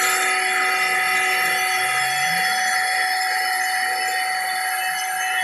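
CNC router spindle milling an aluminium plate with an end mill: a loud, steady whine at several pitches over the noise of the cut.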